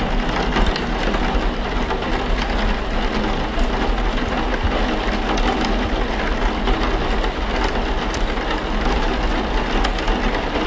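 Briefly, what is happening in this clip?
Steady rain on a window pane: an even, unbroken hiss of falling drops, with a low steady hum underneath.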